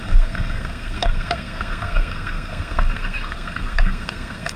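Legs wading through deep floodwater, sloshing and splashing with each step, about once a second.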